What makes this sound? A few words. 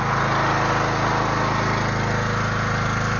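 engine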